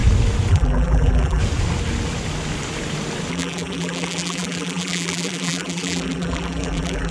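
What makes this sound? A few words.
wind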